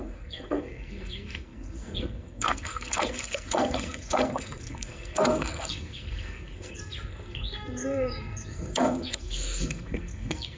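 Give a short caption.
Scattered sharp knocks and small splashes as bait and fishing tackle are handled in a metal boat and dropped into still river water.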